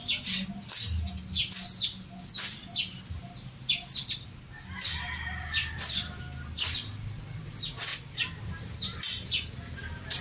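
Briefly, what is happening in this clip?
Machete strokes chopping through grass and weeds: sharp swishes and chops at irregular intervals. Birds chirp throughout.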